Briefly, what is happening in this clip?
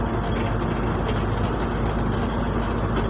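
Engine and road noise of a truck driving, heard from inside the cab.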